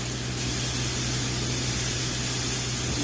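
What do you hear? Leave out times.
Multi-crop thresher driven by a 35 hp tractor running steadily while it delivers cleaned grain: a constant, even mechanical drone with a strong low hum.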